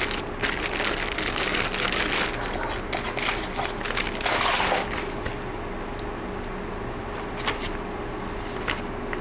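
Clear plastic packaging bags crinkling and crackling as bagged LED light strips and wiring are handled, busiest in the first half and thinning to scattered crackles after.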